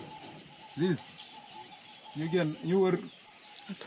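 A steady, high-pitched chorus of insects that runs on without a break.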